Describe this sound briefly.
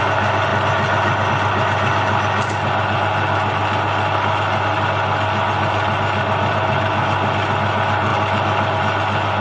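Small metal lathe running steadily, its motor and spindle giving an even hum with a constant whine, while it turns an aluminium rod being skimmed clean with a carbide-insert tool.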